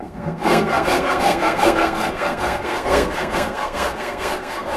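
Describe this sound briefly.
Saw rasp shaping the back of a wooden Telecaster guitar neck in quick, repeated rasping strokes, roughing in a facet of the neck's carve.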